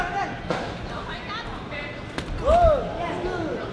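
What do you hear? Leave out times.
Gloved punches landing in a boxing bout, with dull thuds, among short shouted calls from the people around the ring.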